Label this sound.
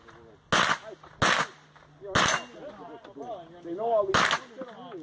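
gunshot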